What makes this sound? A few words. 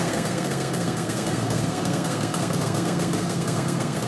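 motorcycle engine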